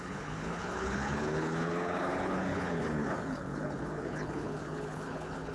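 Motor vehicle engine running, its pitch rising for about two seconds and then falling away, over steady outdoor noise.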